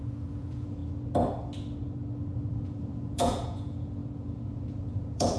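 Three steel-tip darts hitting a Prodigy bristle dartboard, one about every two seconds, each a short sharp thud, over a low steady hum.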